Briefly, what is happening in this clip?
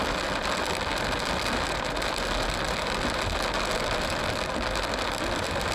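Steady noise of a car driving through a heavy rainstorm, heard from inside the cabin: rain on the windscreen and body and tyres on the wet road, with no separate events standing out.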